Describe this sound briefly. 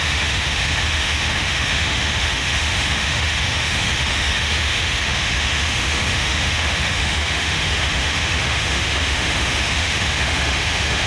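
NASCAR stock car's V8 at speed, picked up by a roof-mounted GoPro: a loud, steady rush of wind buffeting the camera over a muffled engine drone. The engine note barely changes, so lifting and getting back on the gas through the corners can hardly be heard.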